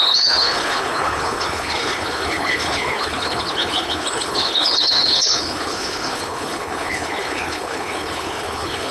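Small birds chirping and trilling over a steady background noise. The loudest calls come just after the start and again about four and a half seconds in, with a quick trill leading into the second.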